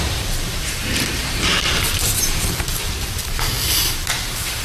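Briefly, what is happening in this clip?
Sheets of paper rustling as sermon notes are leafed through on a pulpit, with a few sharp knocks and clicks in between.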